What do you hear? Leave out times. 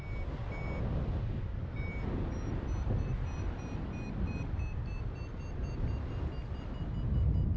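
Paraglider's variometer beeping over heavy wind noise on the microphone.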